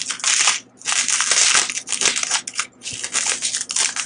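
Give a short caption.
Plastic sauce sachet from a Samyang Buldak hot-chicken cup ramen handled close to the microphone.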